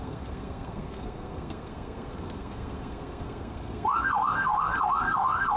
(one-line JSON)
{"title": "Colonia Centro, Mexico City, Federal District, Mexique - Rain in Mexico City during the night on 18th of july WLD 2015", "date": "2015-07-18 21:00:00", "description": "Rain in Mexico City during the night on 18th of july (World Listening Day 2015) recorded from the balcony above the Alameda Park (downtown Mexico City). Thunder and rain, voices and cars in background. Some police siren (during a long time at the end).\nWLD 2015\nRecorded by a MS Setup inside a Cinela Zephyx Windscreen and Rain Protection R-Kelly\nSound Devices 788T Recorder + CL8", "latitude": "19.44", "longitude": "-99.15", "altitude": "2243", "timezone": "America/Mexico_City"}